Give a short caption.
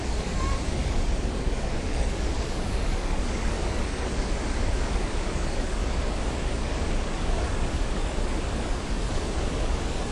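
Steady rushing of a tall waterfall falling into its plunge pool, an even noise with no breaks.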